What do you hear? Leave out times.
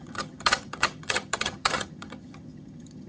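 A small screwdriver backing out the screws of a Toshiba Satellite S55D laptop's plastic bottom case. It gives irregular sharp clicks and short quick runs of ticking, over a steady low hum.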